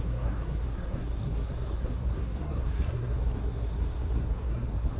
World Listening Day, WLD, Scoop walking in the weeds next door, barking, freight train passes, wind, whistling, kids screaming, crickets
IL, USA, 18 July, 21:41